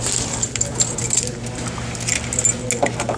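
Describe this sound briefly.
Keys jingling, with small scratches and clicks, as a key is used to cut open the plastic wrap on a stack of trading cards.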